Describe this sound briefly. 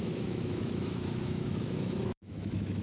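Dense motor-scooter traffic pulling away across a level crossing, a steady mix of small engines.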